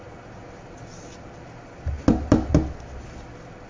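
Three quick knocks in a row, about a quarter second apart, a little over two seconds in: a trading card in a clear hard plastic holder being knocked against the tabletop.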